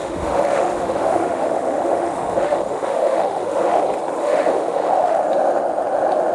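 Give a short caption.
Skateboard wheels rolling steadily over rough pavement, a continuous grinding rumble.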